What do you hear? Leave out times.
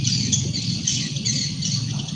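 Continuous high chirping of small birds and insects, many short repeated calls, over a low, fast rattling hum.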